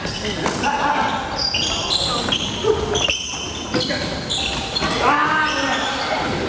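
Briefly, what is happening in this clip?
Indoor basketball play on a wooden court: a basketball bouncing off the floor, sneakers squeaking in short, high chirps, and players calling out, all echoing in a large gym hall.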